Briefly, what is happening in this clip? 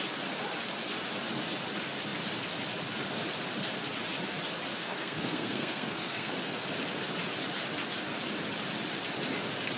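Steady rainfall, an even hiss of drops pattering on surfaces, unbroken throughout.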